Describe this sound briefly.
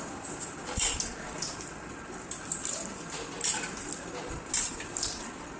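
Light scattered clinks, knocks and small watery splashes of hands handling cut jackfruit pieces and a steel bowl of soaking water.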